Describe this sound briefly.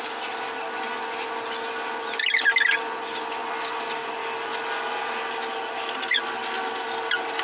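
Squeaks and sharp clicks of plastic-gloved hands working hair dye through wet hair.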